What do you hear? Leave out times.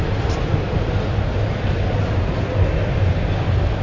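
Background babble of a crowded indoor exhibition hall: many indistinct voices over a steady low rumble.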